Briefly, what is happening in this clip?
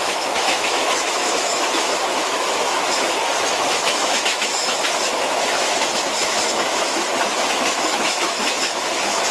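The Sóller railway's narrow-gauge electric train running along the line, heard from inside a wooden carriage with the window open: a steady rumble of wheels on rails with the clickety-clack of rail joints.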